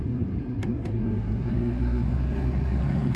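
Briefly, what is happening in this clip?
Old classroom window fan running on low speed: a steady electric motor hum with air rushing through the blades, and a few light clicks.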